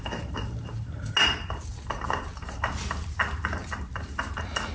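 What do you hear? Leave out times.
Metal oil filter canister being offered up and screwed by hand onto a motorcycle engine's filter mount: a string of small metallic clicks and clinks.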